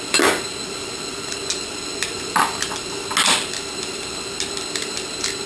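A few sharp clicks and clinks of a small screwdriver and little screws being handled against a plastic cable-plug base, the strongest about half a second and three and a half seconds in, with fainter ticks between.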